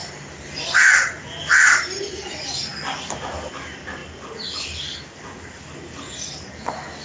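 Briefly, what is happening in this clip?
A crow cawing repeatedly, in runs of two or three short, harsh calls with pauses between the runs.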